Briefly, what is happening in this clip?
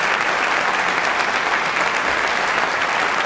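An audience applauding steadily. The applause fades slightly.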